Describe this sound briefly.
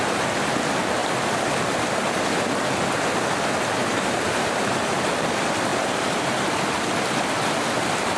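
Rushing river water pouring over shallow rapids: a steady, loud, even rush.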